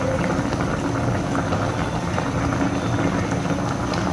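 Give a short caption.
Paksiw na galunggong, round scad with chilies and onion, boiling in its vinegar broth in a pan: a steady bubbling that does not change.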